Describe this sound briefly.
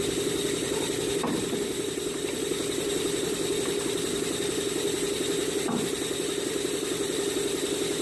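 A few separate metal clunks as a new CV axle's splined outer end is worked into the wheel hub. Under them a machine drones steadily.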